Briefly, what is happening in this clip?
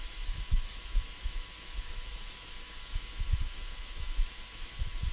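Microphone background noise: a steady hiss with a faint steady whine, irregular low thumps, and a few faint short clicks.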